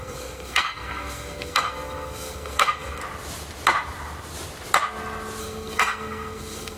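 A pointed wooden stake being hammered into frozen ground by blows on its top from above: sharp wooden knocks about once a second, each followed by a short ringing.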